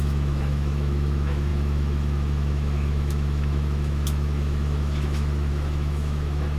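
Cabin sound of a UP Express Nippon Sharyo diesel multiple unit running at speed: a steady low drone from its diesel engine over wheel-on-rail noise, with a few faint ticks.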